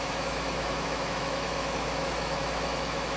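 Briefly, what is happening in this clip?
Heavy diesel engine of the oversize-load rig running steadily, with steady whining tones over its low rumble.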